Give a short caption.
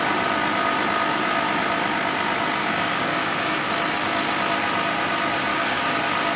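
Diesel fuel-injection pump test bench running a Bosch VE distributor pump at a steady speed, with the pump's injectors spraying diesel into the test glasses: a loud, even mechanical running noise with a steady whine.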